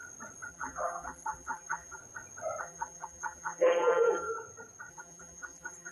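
Bird calls: a soft, rapid series of repeated notes, about six or seven a second, with one louder, longer call about three and a half seconds in.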